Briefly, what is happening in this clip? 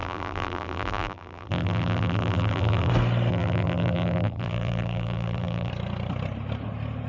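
Tractor engine running steadily.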